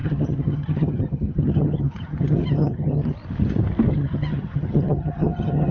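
A crowded flock of mute swans calling, many short overlapping calls over a dense, busy din of birds pressing round at feeding time. One steadier held call stands out near the end.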